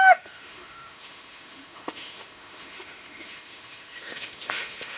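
A rooster's crow ends just at the start. Then come faint scraping and rustling as roasted whole spices and onions are scraped with a wooden spoon from a blackened pot into a stone mortar, loudest about four to five seconds in.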